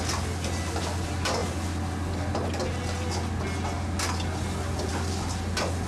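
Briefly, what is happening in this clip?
Metal ladle scraping and clanking against a wok while mushroom Manchurian is stir-fried in its sauce.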